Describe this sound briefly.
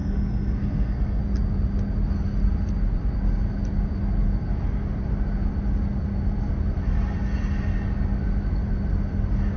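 Union Pacific freight train's diesel locomotives rumbling steadily as they approach.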